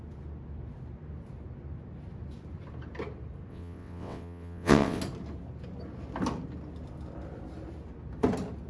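A Toro TimeMaster walk-behind mower being tipped from its side back onto its wheels: four knocks of its deck and wheels against the floor, the loudest about halfway through.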